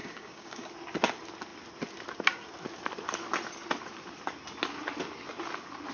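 Mountain bikes on a steep dirt trail climb: irregular clicks, knocks and rattles of tyres and drivetrains on dirt, with two sharper knocks about one and two seconds in.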